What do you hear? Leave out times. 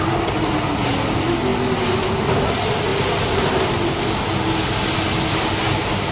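Steady factory machinery noise from a production line, with a faint hum that wavers in pitch.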